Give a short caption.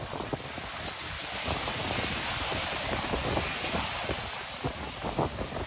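Ocean surf washing and breaking close by, with wind buffeting the microphone.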